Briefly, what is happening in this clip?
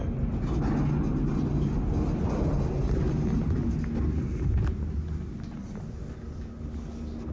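A 1992 Schindler hydraulic elevator finishing its descent.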